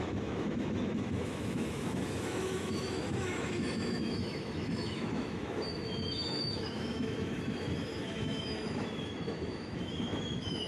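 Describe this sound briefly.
Passenger train coaches rolling slowly past on arrival, wheels rumbling and knocking over the rail joints.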